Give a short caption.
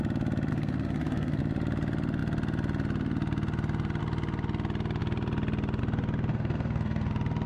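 Two-wheel walking tractor's single-cylinder diesel engine running steadily under load as it hauls a loaded trailer through deep paddy mud.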